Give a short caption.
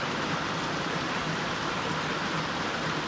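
Mountain stream flowing steadily, an even wash of running water.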